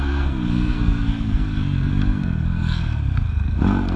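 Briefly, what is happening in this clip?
Yamaha YZ250F four-stroke single-cylinder motocross engine heard from on the bike, its revs climbing and dropping again and again as the rider accelerates and backs off along a dirt track.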